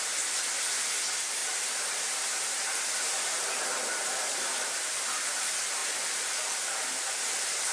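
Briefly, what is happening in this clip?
Steady rain shower falling on a cruise ship's mostly metal balcony and railing: a constant, even hiss with a light rattling of drops on the metal.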